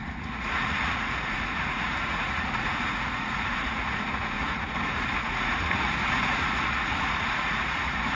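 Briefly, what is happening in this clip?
Steady rushing wind noise on a moving GoPro's microphone at cycling speed, with low road rumble underneath.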